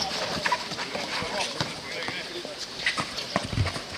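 A basketball bouncing on an outdoor court during a streetball game, with players' footsteps and indistinct voices. The sharp knocks come irregularly, not in a steady dribble rhythm, and the loudest of them are near the end.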